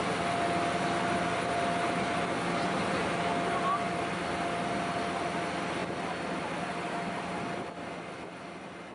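A boat's engine running steadily under way, with a steady hum and whine over the rush of water and air, heard from on board; it gets quieter about seven and a half seconds in.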